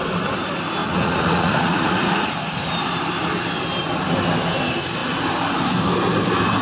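Turbine engine of a large RC model jet running: a high whine over a steady rush, fading in at the start, rising in pitch for about three seconds and then slowly falling.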